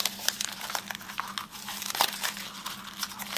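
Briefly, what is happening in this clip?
Close-miked biting and chewing of a crumbly white, blue-flecked piece. Faint mouth clicks come first.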